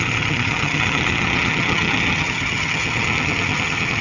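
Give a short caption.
Diesel tractor engine running steadily under load as its front dozer blade levels soil.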